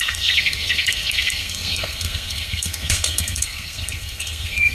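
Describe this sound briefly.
Wood campfire crackling with scattered sharp pops.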